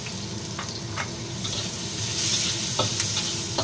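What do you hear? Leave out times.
Sliced onions sizzling in a hot steel wok over a gas flame.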